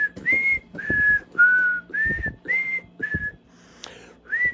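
A person whistling a tune: about eight short, clear notes that step up and down in pitch, with a brief pause before the last one.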